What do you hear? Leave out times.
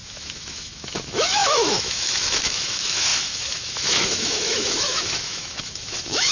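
Rustling and scuffing of nylon tent fabric and a padded winter suit as a person kneels and shifts about inside a small ice-fishing tent.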